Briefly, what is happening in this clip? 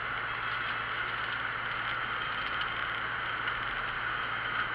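A motor vehicle driving.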